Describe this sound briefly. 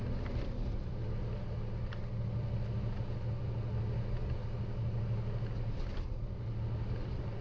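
Semi-truck's diesel engine and tyres droning steadily inside the cab while cruising at highway speed, a constant low hum under road noise.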